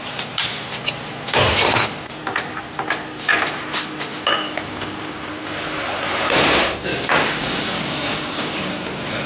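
Clinks, taps and knocks of metal parts and seal-installer tools being handled and set down on a stainless steel bench while crankshaft oil seals are fitted, with louder knocks about one and a half seconds in and about six and a half seconds in.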